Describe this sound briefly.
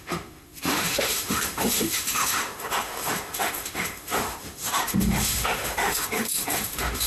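A dog panting while it paws and scrabbles at a tennis ball wedged under a metal fuel tank, with many short scrapes and knocks throughout.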